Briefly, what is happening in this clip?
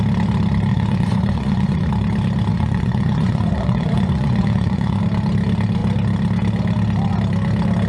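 Demolition derby compact car's engine idling steadily, heard from inside the stripped-out cabin.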